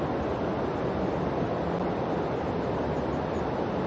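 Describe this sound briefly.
A steady, even rushing noise with no swells or breaks, like a surf or wind sound bed. It is the masking background of a subliminal audio track.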